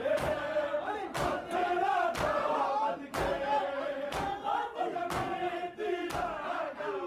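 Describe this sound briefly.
A group of men chanting a noha together in a loud, sung lament.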